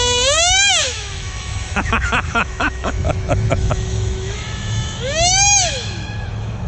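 Electric motor of a large RC flying wing (Turnigy Trackstar 780KV brushless on 12S, spinning a 12x4 APC prop) whining loud as the throttle is pushed up and let back down twice, about a second in and again near the end, with a steady lower drone in between. A quick run of short pulses sounds between the two throttle bursts.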